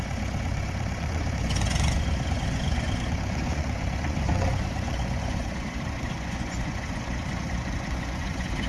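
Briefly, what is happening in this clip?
Diesel engine of a JCB backhoe loader running steadily with a low rumble. Voices can be heard in the background, and a few brief louder bursts stand out.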